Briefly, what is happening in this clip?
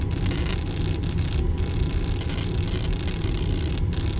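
High-voltage arc drawn from a microwave oven transformer's output with a copper wire on a stick: a steady buzzing hiss over a low electrical hum, with the hiss dropping out for an instant several times as the arc flickers.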